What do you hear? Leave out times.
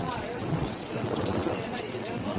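Rain falling steadily on a thunderstorm afternoon, with thunder rumbling low underneath.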